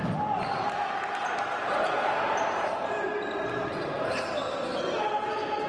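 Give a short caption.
Futsal ball being kicked and bouncing on a sports-hall floor, with players shouting, all echoing in a large hall.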